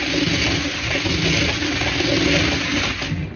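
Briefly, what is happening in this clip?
Toy RC stunt car's small electric drive motors and gearboxes running steadily as its mecanum roller wheels spin, in a mode with three wheels driven and one held still.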